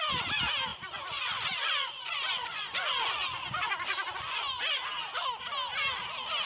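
A gull colony calling: many gulls crying at once in a loud, unbroken chorus of overlapping calls.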